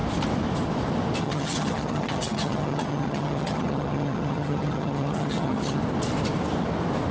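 Steady low background rumble with irregular light clicks and scratches, several a second, from tabby kittens' claws and paws scrabbling on wooden deck tiles as they wrestle over their mother.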